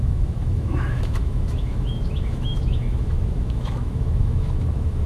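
A steady low rumble, with a few short bird chirps about two to three seconds in.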